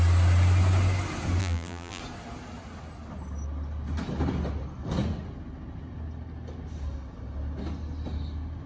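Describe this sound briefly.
Front-loader garbage truck's diesel engine revving as its hydraulic arms lift and dump a wheeled trash cart.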